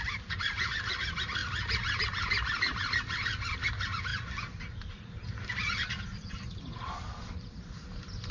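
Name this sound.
fishing reel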